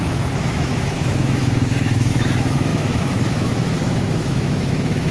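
Street traffic with motorcycle engines running as they pass close by, a steady low hum over road noise.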